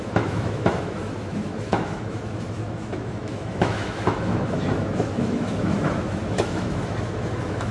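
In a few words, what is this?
knife chopping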